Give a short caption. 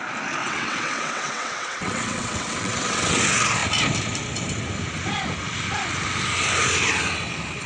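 Motor traffic passing on a highway.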